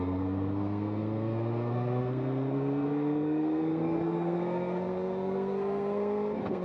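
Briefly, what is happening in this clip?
Benelli TNT600i's inline-four engine running on the move.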